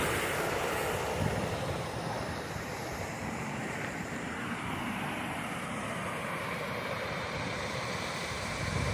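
Steady rushing of a mountain creek and waterfall, a little louder in the first second, with a couple of low wind thumps on the microphone.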